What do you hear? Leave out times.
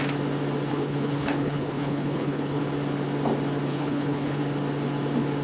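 A steady low hum from a running fan or appliance, with a few faint light clicks as a cleaning rod and patch are handled.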